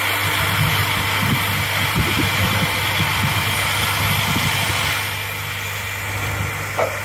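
Lorry-mounted crane truck's diesel engine running steadily, driving the knuckle-boom crane's hydraulics during a lift. Uneven low rumbles come and go over the hum.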